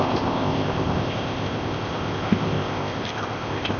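Outdoor street background: a steady low engine hum with wind on the microphone.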